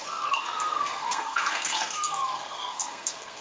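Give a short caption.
Liquid head-gasket sealer poured slowly from a plastic bottle into a car radiator's filler neck: trickling liquid in uneven spells, with the bottle tapped now and then to work the mix out.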